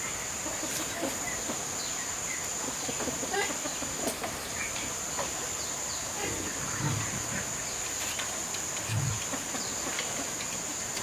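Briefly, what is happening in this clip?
Farmyard ambience: chickens clucking in short scattered calls over a steady, high insect drone.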